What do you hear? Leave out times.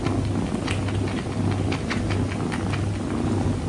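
Young kitten purring steadily while suckling on a fluffy toy.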